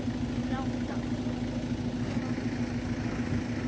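Small automatic scooter engine running steadily at low speed, holding one even pitch, with a brief voice just under a second in.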